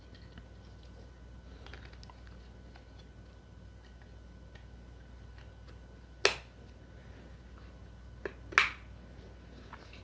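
Battery cover of the Edifier S3000 Pro wireless remote being slid back on and clicking shut after the batteries are fitted. Faint handling rustle, then sharp clicks: one a little past halfway, two close together about two seconds later, and one more at the very end.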